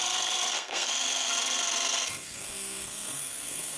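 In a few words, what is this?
drill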